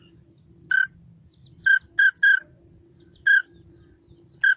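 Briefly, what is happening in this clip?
Hand-held duck whistle calls blown in short, high peeps, about eight in uneven groups, to imitate whistling pintail and teal.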